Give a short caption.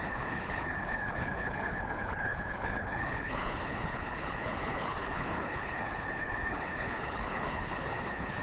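Radio-controlled model plane's motor and propeller heard from on board in flight: a steady high whine that drifts slowly up and down in pitch, over loud rushing air noise.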